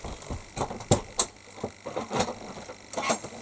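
Soft rustling and a few sharp clicks as a cat paws at a cloth-covered floor opening and pulls at a string of prayer beads.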